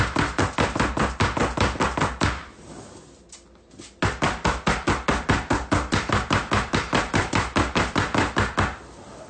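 Springform pan of cheesecake batter tapped in quick, even knocks, about five a second, in two runs with a pause between them. The tapping is meant to work air bubbles up out of the batter.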